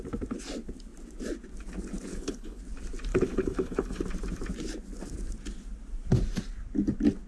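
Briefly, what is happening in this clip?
Plastic top rail (hinged feed cover) of an airsoft FN MK46 machine gun replica being pushed side to side by hand, giving many small clicks and creaks as it shifts on its hinge and clips.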